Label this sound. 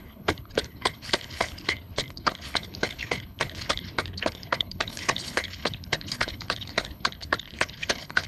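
shovel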